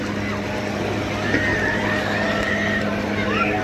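A steady, low mechanical hum of a running motor, which stops just before the end.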